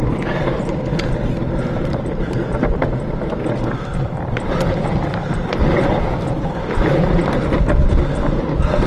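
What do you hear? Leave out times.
Longboard wheels rolling on pavement.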